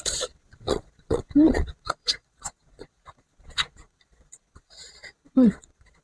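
Close-up chewing and crunching of raw fruit: a string of short, wet mouth clicks, with a brief hum about one and a half seconds in and another near the end.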